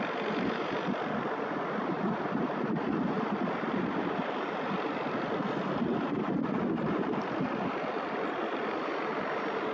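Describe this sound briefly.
Steady outdoor rushing noise of wind over an open coastal construction site.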